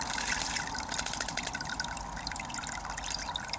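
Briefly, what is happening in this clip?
Water trickling steadily from a small spout into a stone bird bath, with irregular splashing from a European robin and a blackbird bathing in it.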